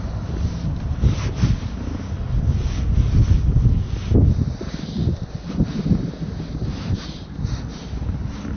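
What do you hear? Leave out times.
Wind buffeting the microphone: a gusty low rumble that swells and eases, with a few faint clicks.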